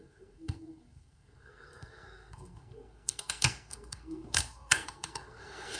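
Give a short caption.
Hook pick and tension wrench working the pins of a brass pin-tumbler lock cylinder: small, irregular metallic clicks and light scrapes as the pins are lifted.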